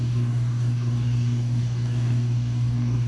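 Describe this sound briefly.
Cobbler's shoe finishing machine running, its electric motor humming steadily as it spins the buffing wheels that a leather boot upper is being buffed against. It starts up abruptly at the outset and stays level.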